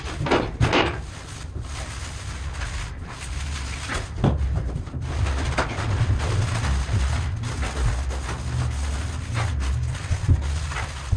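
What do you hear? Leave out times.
A long-handled cleaning brush scrubbing and scraping along plaster walls and floor.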